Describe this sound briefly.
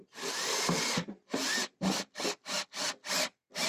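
Cordless drill-driver spinning screws in a plastic air filter housing.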